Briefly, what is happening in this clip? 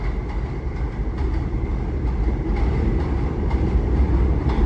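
R46 subway train approaching and pulling into an elevated station.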